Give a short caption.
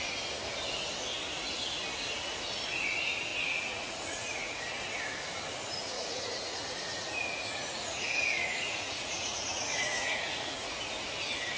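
Forest soundscape of many birds calling: short chirps and whistles overlap throughout over a steady background hiss.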